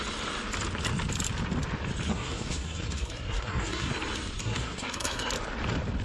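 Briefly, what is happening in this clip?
Wind rushing over the microphone during a mountain bike ride down a dirt trail, with a low rumble and the rattle of the bike over rough ground: many small sharp knocks and clicks.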